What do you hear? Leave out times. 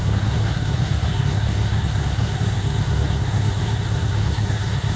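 Kawasaki ZRX1200 DAEG's inline-four engine idling steadily through an aftermarket PMC megaphone exhaust, an even low note with no revving.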